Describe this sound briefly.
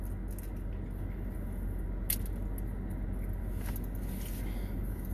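Steady low hum of a car running, heard inside its cabin, with a few faint clicks and mouth sounds of eating.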